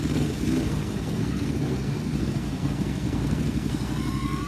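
Ducati motorcycle's twin-cylinder engine idling steadily close up, a dense low throb of firing pulses.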